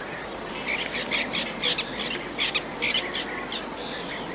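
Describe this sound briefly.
Outdoor night ambience with scattered short high chirps from insects and birds.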